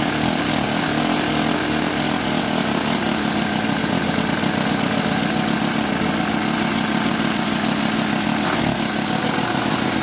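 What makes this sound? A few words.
diesel engine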